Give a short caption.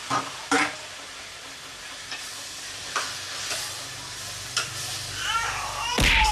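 Pork sizzling in hot oil in a stainless steel pot as it is stirred.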